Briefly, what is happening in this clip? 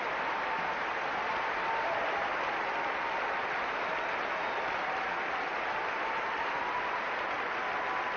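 A large audience applauding steadily.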